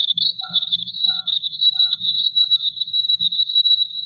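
Audio feedback in a video call: a loud, steady high-pitched squeal with a pulsing chirp repeating about every two-thirds of a second, the sign of an echo loop between an open microphone and speakers. It cuts off suddenly near the end.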